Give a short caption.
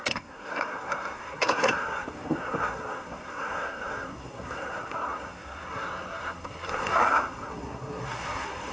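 Irregular metal clinks, knocks and scrapes of a socket and torque wrench being fitted and worked on a van's front upper strut bolt, checking that the bolt is still tight.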